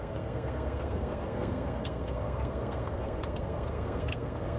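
Semi-truck diesel engine running, heard from inside the cab, louder as the rig pulls away through a turn. Small clicks and rattles come through now and then.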